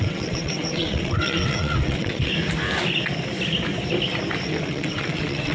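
Outdoor ambience with scattered short bird chirps, a steady high-pitched hum and a few sharp clicks and knocks over a low rumble.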